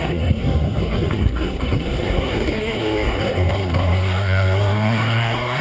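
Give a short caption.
250cc two-stroke kart engine heard onboard, revving up and falling back again and again as the kart is driven through gear changes and corners.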